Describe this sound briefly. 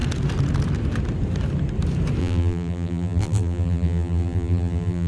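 Paper bakery bag crinkling and rustling as it is handled, a run of small crackles over a steady low hum.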